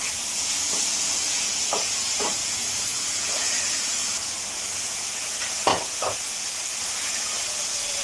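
Masala and potato pieces sizzling in oil in a kadai, with a steady hiss, while a wooden spatula stirs them; the spatula knocks against the pan a few times, twice sharply about five and a half seconds in.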